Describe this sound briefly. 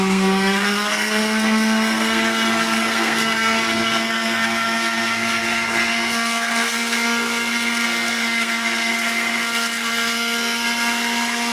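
Oscillating multi-tool running steadily as its blade cuts into a thick slice of log, a loud buzzing hum.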